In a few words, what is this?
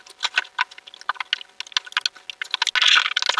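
plastic sheet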